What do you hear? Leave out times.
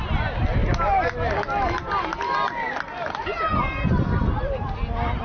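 Spectators and players at a youth baseball game shouting and cheering together as a ball is put in play.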